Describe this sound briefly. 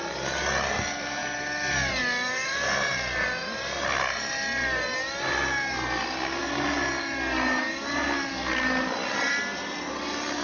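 Hirobo SDX radio-controlled helicopter in 3D aerobatic flight.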